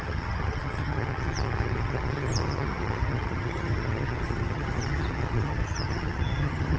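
Small birds giving short, high chirps that drop in pitch, several times, roughly once a second. Under them runs a low, uneven rumble with a few soft thumps.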